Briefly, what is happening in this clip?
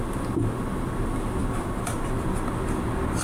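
Plastic pry picks worked into the seam of a portable external hard drive's case: a few scattered light clicks and taps over a steady background hum.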